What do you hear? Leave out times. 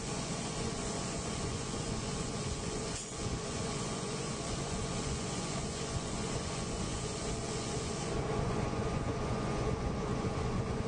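Steady loud hum of industrial air compressors running.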